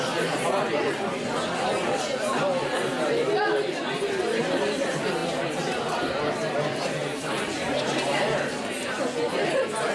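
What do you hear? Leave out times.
Many students talking at once in a lecture hall: a steady babble of overlapping voices with no single speaker standing out.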